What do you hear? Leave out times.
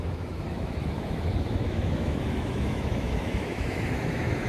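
Road traffic at a busy city intersection: cars and trucks running and passing, a steady low rumble.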